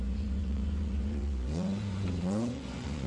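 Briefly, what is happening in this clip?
Maruti Gypsy's exhaust note as its engine runs.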